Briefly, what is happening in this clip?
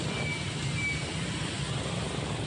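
Steady outdoor background noise: a low rumble.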